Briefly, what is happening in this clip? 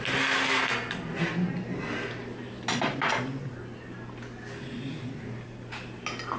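A spoon clinking and scraping in a jar of banana baby food: a quick run of light taps.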